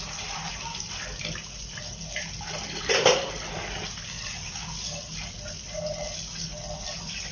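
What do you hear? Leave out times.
Water running steadily from a wall tap into a basin of water while dishes are rinsed by hand, with four brief louder knocks from the dishware being handled.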